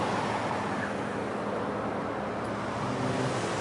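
Car driving slowly: steady engine hum and tyre noise, heard from inside the car.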